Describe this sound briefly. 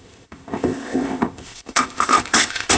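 Hard wax beads being scooped and poured, small hard pellets rattling onto each other and into a metal wax-warmer pot.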